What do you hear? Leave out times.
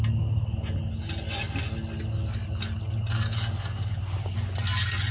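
Irregular clinks, knocks and scrapes of objects being handled, over a steady low hum.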